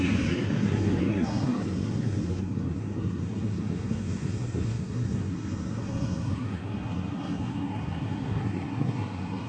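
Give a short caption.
Balkar B-525 combine harvester running under load as it cuts and threshes wheat: a steady, dense engine and machinery noise with a low hum.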